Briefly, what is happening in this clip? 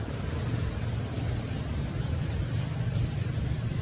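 Steady rumbling outdoor background noise.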